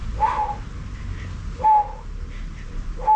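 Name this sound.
dog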